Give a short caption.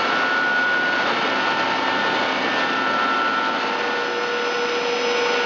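Steady whirring hum of machinery running in a machine shop, an even noise with a few faint, constant whining tones over it.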